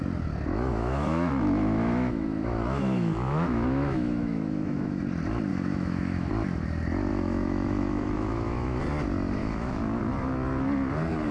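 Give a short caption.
Motocross dirt bike engine under hard throttle on the track, its pitch repeatedly climbing as it revs up.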